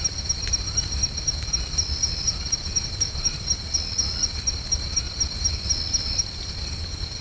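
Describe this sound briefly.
Night insect chorus: a steady high-pitched trill.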